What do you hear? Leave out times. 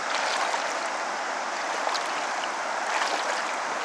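Steady rush of a shallow, stony river flowing, with a few brief louder moments scattered through it.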